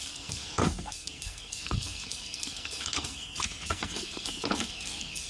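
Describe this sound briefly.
Rummaging in a car's glove box.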